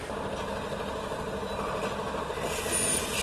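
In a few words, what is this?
truck engine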